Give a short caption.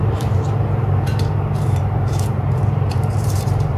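Apple slices being set down one by one in a glass baking dish, faint light taps on the glass, over a steady low hum.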